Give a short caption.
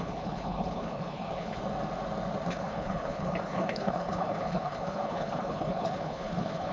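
Shabu shabu hot pot of broth simmering on its tabletop cooker, a steady hum with scattered light clicks of chopsticks against the bowls and pot.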